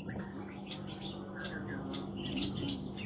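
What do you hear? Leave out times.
Flowerpecker (cabe-cabean) calling.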